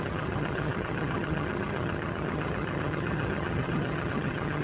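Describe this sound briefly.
Massey Ferguson 5445 tractor's four-cylinder diesel engine idling steadily.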